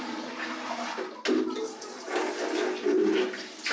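Soapy wash water pouring and splashing out of a tipped plastic bucket onto a tiled bathroom floor, with two louder surges about one and a half and three seconds in.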